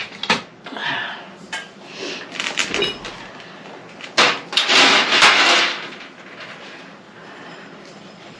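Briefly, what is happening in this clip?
Small craft supplies clattering and rustling as they are rummaged out of a metal rolling-cart basket: a few sharp clicks.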